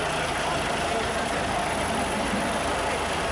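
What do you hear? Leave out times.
A John Deere tractor's diesel engine running steadily at low speed, close by.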